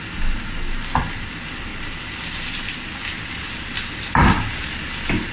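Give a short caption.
An egg and tomato omelette sizzling in an oiled nonstick frying pan, the sizzle slowly fading.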